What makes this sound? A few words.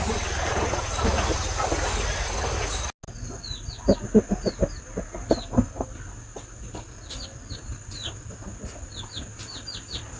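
water splashing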